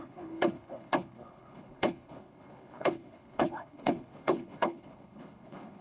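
Hammer blows on a timber roof beam, fixing a cross in place: nine sharp strikes at an uneven pace of about two a second, each with a short metallic ring, stopping about four and a half seconds in.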